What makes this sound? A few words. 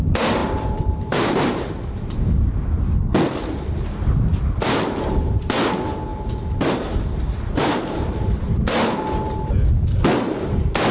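rifle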